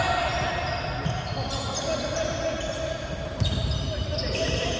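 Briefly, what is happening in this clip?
Live indoor basketball play: a basketball bouncing on a hardwood court, with sneakers squeaking and players calling out, echoing in a large gym hall.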